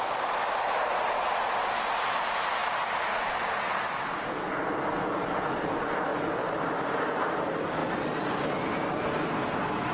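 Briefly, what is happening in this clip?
A jet airliner's engines running loud and close, a continuous roar.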